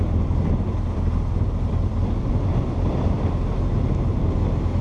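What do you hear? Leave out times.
Motorcycle engine running steadily at low revs while riding, with wind noise on the microphone.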